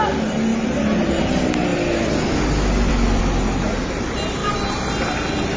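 Busy city street: a motor vehicle's engine running close by, its low rumble swelling about two and a half seconds in, over passers-by talking and general traffic hiss.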